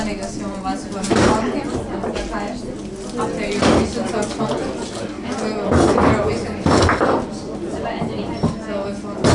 Schwäbisch Gmünd, Germany - Gmuend Tech Student Lounge